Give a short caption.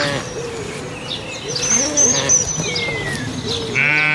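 Zwartbles sheep bleating.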